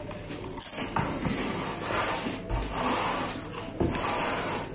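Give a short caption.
Puffed rice cake being broken and crumbled between the fingers: faint rubbing and crackling with a few sharp snaps.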